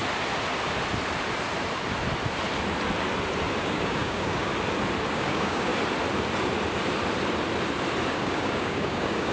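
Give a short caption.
Pacific Ocean surf breaking among sea rocks: a steady rush of waves, with wind on the microphone.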